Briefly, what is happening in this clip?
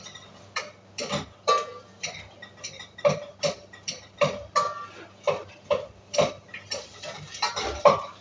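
Wooden spatula knocking and scraping against a stainless steel pot while stirring onions frying in oil.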